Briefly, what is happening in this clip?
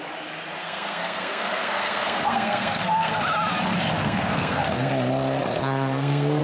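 Hillclimb race car engines accelerating hard, starting with a Mitsubishi Lancer Evo IX. The pitch climbs in repeated rising sweeps and drops back at each gear change.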